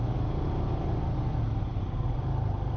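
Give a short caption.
Royal Enfield Himalayan motorcycle running on the road, its engine rumble mixed with wind noise on the microphone.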